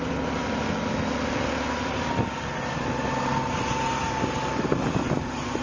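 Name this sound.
tractor engine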